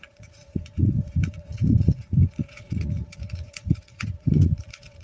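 Wind buffeting the microphone in irregular low rumbling gusts, with a faint steady hum throughout and scattered faint ticks.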